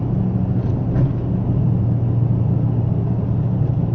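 Cabin noise of a moving bus: a steady low engine hum over road noise.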